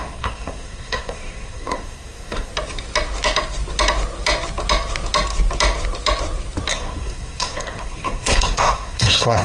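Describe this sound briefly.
Small metallic clicks and taps of a screwdriver and screws being worked on a mobility scooter motor's electric brake.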